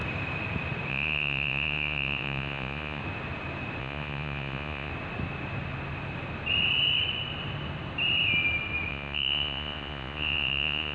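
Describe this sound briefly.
Rail work vehicle running along the track.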